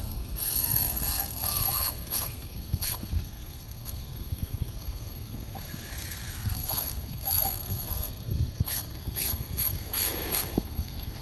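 Penn Spinfisher V 3500 spinning reel being cranked under load while fighting a large snook, with short high-pitched bursts of reel and line noise over a low rumble.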